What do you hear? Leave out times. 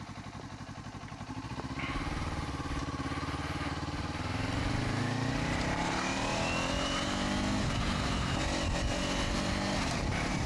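Kawasaki Ninja 400 parallel-twin engine heard from the rider's seat.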